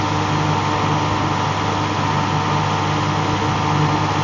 stable, air condition
stafsäter recordings.
recorded july, 2008.